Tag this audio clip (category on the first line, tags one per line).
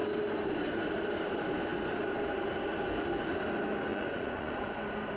Sound effects > Vehicles
vehicle
field-recording
winter
transportation
city
tramway
tram